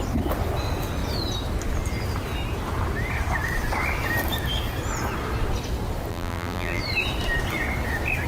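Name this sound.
birds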